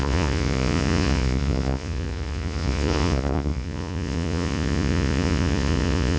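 Yamaha Ténéré 700's parallel-twin engine running as the motorcycle rides along a dirt trail. The engine note dips briefly about two seconds in, a short rough burst of noise comes about a second later, and then the engine runs steadily again.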